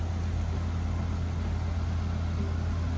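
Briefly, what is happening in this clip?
Mud jacking rig's engine running steadily with a low hum, over rain falling on the wet concrete.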